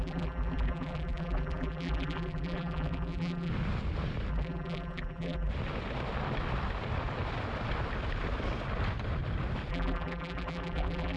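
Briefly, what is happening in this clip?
German Luge 115 sled running down a snow-packed toboggan track: a steady rushing rumble of the runners on snow, mixed with wind buffeting the action-camera microphone.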